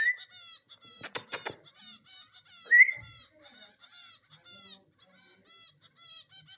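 Young chicks peeping: repeated short, high chirps with a few quick sharp clicks about a second in, and a fast, unbroken run of peeping near the end.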